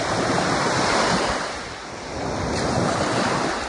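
Small waves breaking and washing up the sand, the wash swelling and easing twice, with wind buffeting the microphone.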